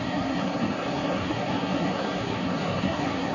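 Steady roar of gas torch flames heating a model locomotive boiler for silver soldering: a large 1¼-inch LPG burner together with a hand-held oxy-LPG torch.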